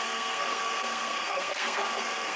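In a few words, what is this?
workshop machinery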